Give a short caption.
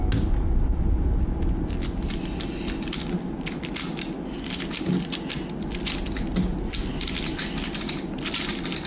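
3x3 speedcubes, one of them a magnetic Mini Valk 3 M, being turned fast: a dense, irregular plastic clicking of layers snapping round.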